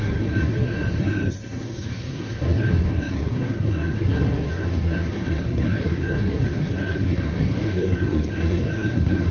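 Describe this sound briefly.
BNSF grain train of covered hopper cars rolling past.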